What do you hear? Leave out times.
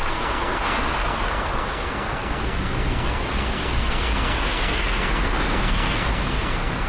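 Wet city street ambience: traffic passing with tyres hissing on rain-soaked tarmac, over a steady low rumble of wind on the microphone.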